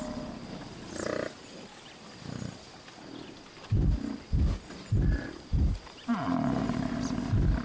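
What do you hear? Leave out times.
Cape buffalo calling: drawn-out bellows.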